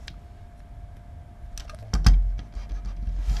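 Small clicks of a die-cast toy car being handled, then a knock about two seconds in as it is set down on a wooden table and pushed along, its tyres rolling with a low rumble.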